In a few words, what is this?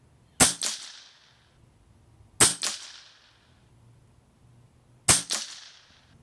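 air rifle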